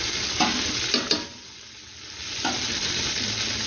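Fried onions and spices sizzling in hot oil in a steel pot, a steady hiss, with a few light knocks from about half a second in to one and a half seconds in. The sizzle dips for about a second in the middle, then returns.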